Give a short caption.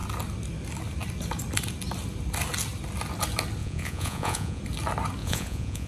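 American pit bull terrier gnawing and tearing at the fibrous husk of a whole young coconut: scattered crackling and crunching over a steady low rumble.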